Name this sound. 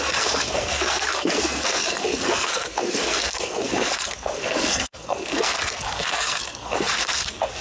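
wading water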